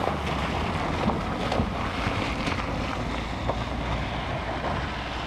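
A car driving away over a wet road, its tyres hissing and splashing through puddles over a low engine rumble, fading out near the end as it recedes.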